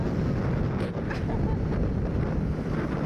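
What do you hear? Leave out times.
Wind rushing over the microphone on a moving motorcycle: a steady, loud noise that buries the engine and road sound.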